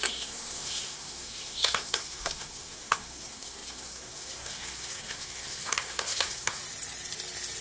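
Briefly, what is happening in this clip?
Onions and a wet masala paste frying in hot oil in a steel kadai: a steady sizzle, broken by scattered sharp clicks and scrapes of a metal spoon and spatula against steel.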